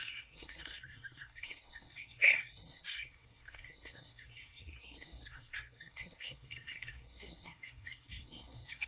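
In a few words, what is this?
bird chicks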